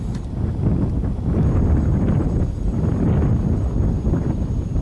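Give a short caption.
Gusty wind buffeting the microphone: a loud, rough low rumble that swells and eases with the gusts.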